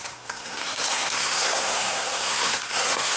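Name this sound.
bubble wrap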